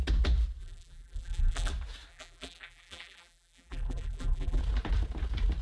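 Potting soil being worked by hand in a plastic plant pot, with knocks and crumbly clicks. After a short break partway through, potting soil is poured from a plastic bucket into the pot, a steady pattering rustle of falling earth.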